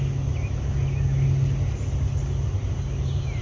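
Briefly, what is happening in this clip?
Outdoor ambience of songbirds chirping in clusters of quick, falling notes, over a steady high insect drone and a low steady hum.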